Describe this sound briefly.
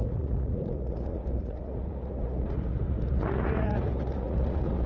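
Wind buffeting the microphone of an action camera on a moving bicycle.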